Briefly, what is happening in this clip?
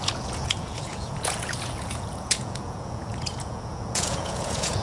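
Footsteps through wet woodland undergrowth: irregular snaps and crunches.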